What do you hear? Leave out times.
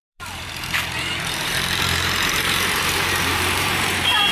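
Busy street sound: people's voices chattering over the low hum of vehicle engines on the road.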